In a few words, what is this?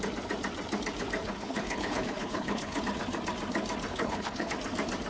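tractor engine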